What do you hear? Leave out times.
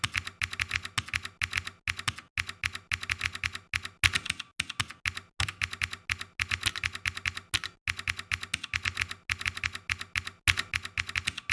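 Typing on a computer keyboard.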